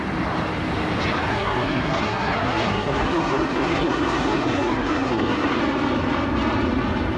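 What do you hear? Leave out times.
Jet engines of a McDonnell Douglas MD-80-series airliner running at takeoff power as it climbs out and passes overhead: a steady roar with a whooshing sweep that rises and falls in pitch as it goes by.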